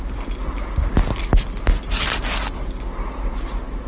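An Australian Cattle Dog–American Staffordshire Terrier cross playing tug-of-war with a knotted rope toy held in a person's hand. There are three sharp knocks a little over a second in and a short hiss just after them.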